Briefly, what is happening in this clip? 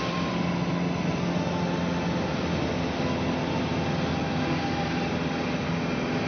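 Light aircraft's piston engine and propeller running steadily at high power through takeoff and climb-out, heard from inside the cabin.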